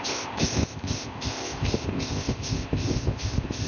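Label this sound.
spray can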